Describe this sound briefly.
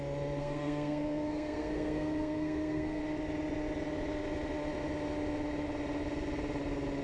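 BMW S1000RR inline-four engine running at fairly steady revs while riding, its pitch easing slightly, over steady wind and road noise.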